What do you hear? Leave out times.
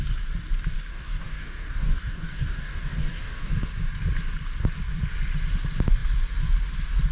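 A boat under way at sea.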